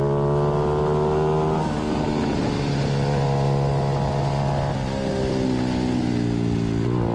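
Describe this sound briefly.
Several 90 cc pitbike engines running together at race pace, their pitches overlapping and rising and falling over and over as the bikes accelerate and back off.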